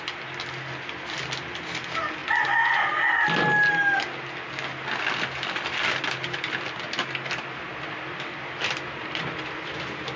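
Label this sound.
rooster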